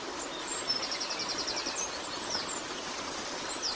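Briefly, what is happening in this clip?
Steady rush of running water, like a stream.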